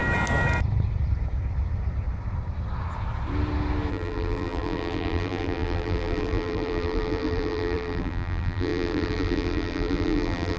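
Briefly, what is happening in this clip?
Union Pacific No. 844's steam whistle sounding three long blasts of a chord of several notes, each sagging slightly in pitch as it closes, over the rumble of the 4-8-4 steam locomotive and its train approaching and growing louder.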